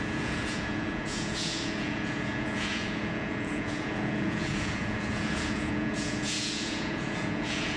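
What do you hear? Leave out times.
Automatic brick cutting and stacking line running.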